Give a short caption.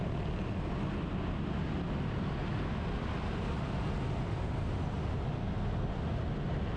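Loud, steady rumble of road and traffic noise heard from a vehicle riding through city streets.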